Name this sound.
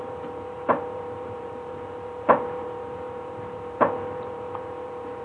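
computer keyboard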